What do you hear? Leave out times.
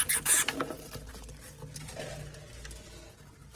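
Hamsters scuffling in a fight, a scrabbling rattle of claws and seeds against a plastic tray.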